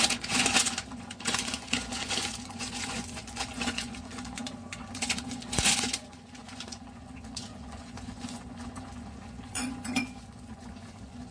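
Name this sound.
food packet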